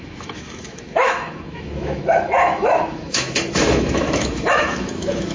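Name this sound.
dog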